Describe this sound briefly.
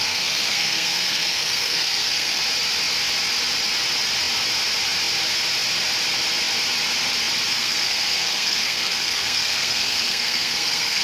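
Band sawmill running, its blade sawing through a mahogany log.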